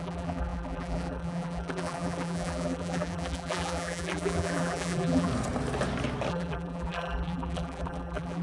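Skateboard wheels rolling on smooth concrete, with a few sharp clacks of the board popping and landing, the loudest about three and a half seconds in.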